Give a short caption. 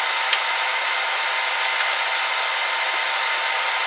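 Steady, even hiss of workshop background noise.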